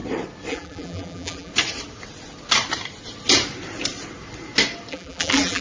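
A plastic ruler being shifted and set down on drawing paper while lines are drawn: a faint scattering of sharp taps and light scrapes, about half a dozen irregularly spaced, the loudest about three seconds in.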